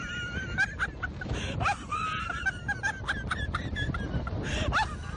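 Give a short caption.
Heavy wind buffeting the microphone, with a person's shrill, squealing cries that hold, slide and break off again and again.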